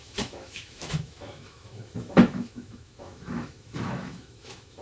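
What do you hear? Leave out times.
Kitchenware being handled: scattered knocks and clicks.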